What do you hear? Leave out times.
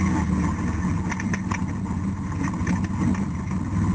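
ATV engine running steadily at trail-riding speed, the throttle easing off briefly a couple of times.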